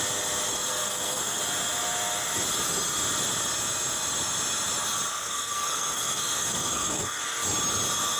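Handheld angle grinder with a diamond blade cutting through a marble floor tile: a steady high-pitched whine over grinding noise. It dips briefly about seven seconds in, then runs louder for the last second before stopping.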